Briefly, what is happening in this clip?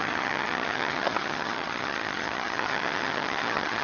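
Waterfall cascading down over rocks: a steady, unbroken rush of falling and splashing water.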